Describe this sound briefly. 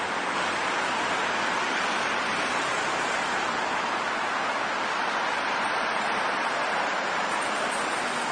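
Steady hiss of city traffic on rain-wet streets, an even wash of noise with no distinct events standing out.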